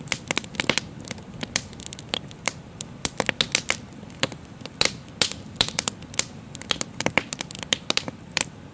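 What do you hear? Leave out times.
Live fire crackling.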